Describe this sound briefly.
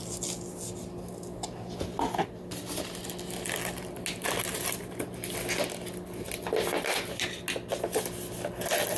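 Mini Nilla wafer cookies rustling and clattering in a plastic tub as a hand scoops them out and lays them on the pudding, in irregular short bursts.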